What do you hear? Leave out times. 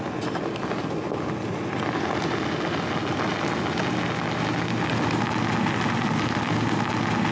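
A car driving up, its engine and tyre noise growing steadily louder.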